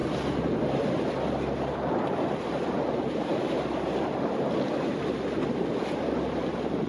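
Wind buffeting the microphone and choppy water rushing around a small inflatable boat, a steady rushing noise throughout, with a faint steady low hum of the boat's outboard motor beneath.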